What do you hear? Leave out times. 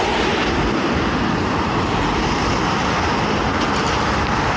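City street traffic.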